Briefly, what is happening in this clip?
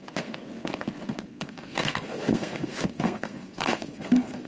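Hands handling an unboxed Blu-ray set's packaging and contents: scattered sharp clicks and knocks with faint crinkling in between.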